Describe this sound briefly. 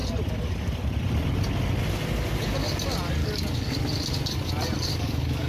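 A steady low engine rumble, like a vehicle idling, with people talking in the background and scattered short clicks and knocks.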